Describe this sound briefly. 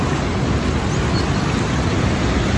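Steady low rush of water pouring and churning at the foot of a dam, with wind buffeting the microphone.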